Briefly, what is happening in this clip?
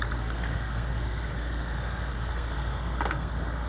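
Terex backhoe loader's diesel engine running steadily while the backhoe arm digs soil, with scattered clanks and scrapes of the bucket in earth and stones.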